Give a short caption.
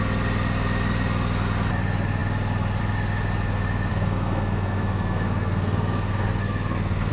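John Deere X300 riding mower's engine running steadily as the mower drives, with a steady high whine alongside.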